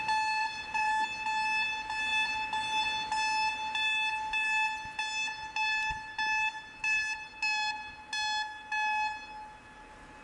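Blasting warning horn sounding a long run of short toots, the warning that a rock blast is about to be fired. The toots stop about two-thirds of the way through, leaving only wind noise.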